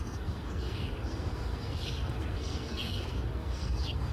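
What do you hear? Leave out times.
House sparrows chirping: a steady run of short, high chirps throughout.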